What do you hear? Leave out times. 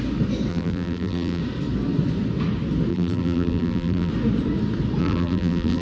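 A steady low rumble of background noise that holds at an even level, with no distinct strikes or tones in it.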